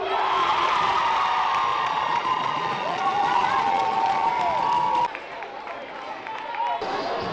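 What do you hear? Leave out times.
A basketball dribbled on a hardwood gym floor, with sneakers squeaking during game play and voices from the players and crowd in the hall.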